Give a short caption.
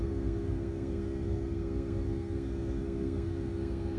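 Cabin noise of a Boeing 757-300 climbing after takeoff: the turbofan engines' steady drone and low rumble.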